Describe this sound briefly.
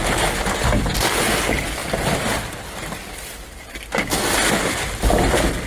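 Plastic film, bubble wrap and paper rustling and crinkling in uneven bursts as gloved hands rummage through rubbish in a bin, with a few sharp crackles and dull knocks.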